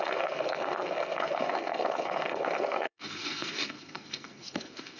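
Food cooking in a pot, bubbling and sizzling with many small crackles. About three seconds in it cuts off abruptly, and a few sharp taps follow over a quieter background.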